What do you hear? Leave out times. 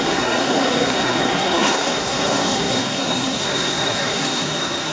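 Advance AquaClean 16XP carpet extractor running steadily, a constant motor drone with a high whine.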